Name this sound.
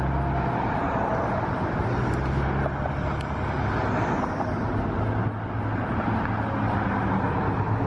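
rumble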